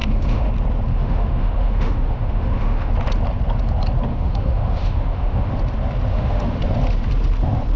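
Bicycle tyres rolling over a gravel path: a steady low rumble with small clicks and rattles scattered through it.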